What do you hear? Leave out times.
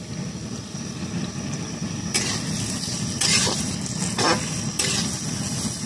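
Sliced onions frying in hot oil in a steel kadai on a portable gas stove.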